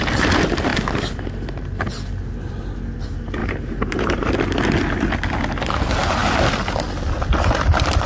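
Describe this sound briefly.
Plastic bag of lawn soil crinkling and rustling in irregular bursts as a labrador puppy pushes its head into it and roots in the soil.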